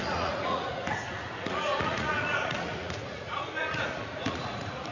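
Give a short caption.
A basketball bouncing repeatedly on a hardwood gym floor, each bounce a short sharp smack that echoes in the large hall, with indistinct voices in the background.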